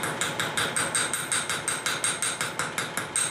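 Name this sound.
hammer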